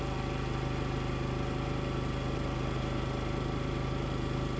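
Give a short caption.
Gas engine of a NorthStar 37-ton hydraulic log splitter running steadily.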